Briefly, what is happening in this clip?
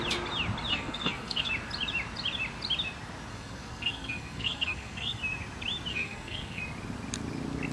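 Songbirds chirping over and over, in quick rising-and-falling notes, over steady outdoor background noise.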